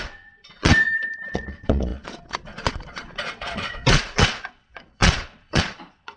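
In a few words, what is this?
carbine gunshots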